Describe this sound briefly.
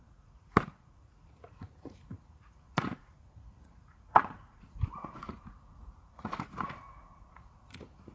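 Splitting axe chopping firewood logs on a wooden chopping block.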